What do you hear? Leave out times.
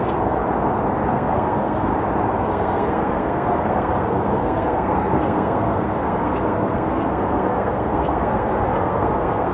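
Steady hum of distant road traffic, with small birds chirping faintly over it.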